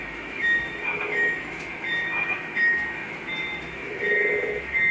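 Lionel model train running along the layout track, with a steady high whine and a regular swell about once a second as the cars roll past.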